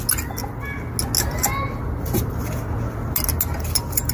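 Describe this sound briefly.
A new steel-backed brake pad clicking and clinking against the front brake caliper carrier of a BMW E90 as it is worked into place, in many short irregular metallic taps with a few brief rings. A steady low hum runs underneath.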